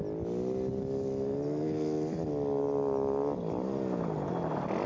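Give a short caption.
ATV quad bike engine revving up and down over and over as it drifts on dirt.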